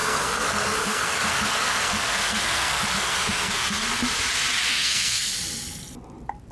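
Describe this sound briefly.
Cheese seasoning powder being poured and shaken over crispy fried chicken drumsticks.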